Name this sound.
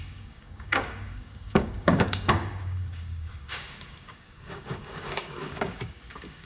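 power tool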